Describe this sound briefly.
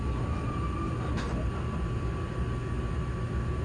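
Running noise inside an E257 series express train car at speed: a steady rumble of wheels on rail with a constant high whine.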